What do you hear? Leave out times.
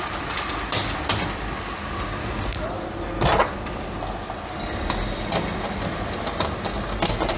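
Scattered light clicks and taps of small metal window-hardware parts being handled as the handle receiver is screwed onto the aluminium drive rod, with a few sharper knocks now and then.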